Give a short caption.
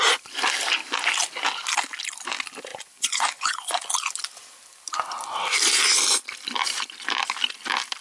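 Close-miked mouth sounds of someone eating braised seafood: a dense, uneven run of short wet clicks and smacks of chewing and biting.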